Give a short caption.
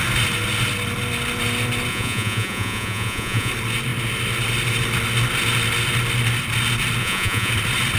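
Sport motorcycle ridden at speed: a steady engine drone under heavy wind rush on the camera's microphone, with faint engine notes from the other bikes rising and falling.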